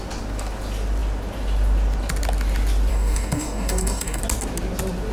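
Computer keyboard being typed on: a handful of scattered keystrokes in the second half, with one louder click near the end.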